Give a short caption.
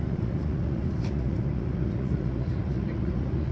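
Steady low rumble of a moving vehicle, with a few faint ticks.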